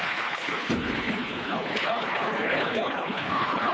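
Ice hockey rink during play: a steady murmur of spectators' voices over the game noise, with one heavy thump about half a second in.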